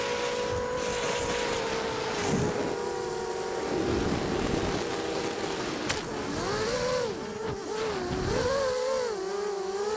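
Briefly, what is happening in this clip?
ZMR 250 racing quadcopter's brushless motors and propellers whining in flight, heard from on board.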